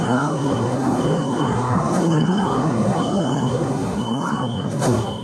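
Metro door warning beeper sounding a single high tone about once a second, each beep about half a second long, over the rumble of a metro train and station. The beeping is the warning that the doors are about to close.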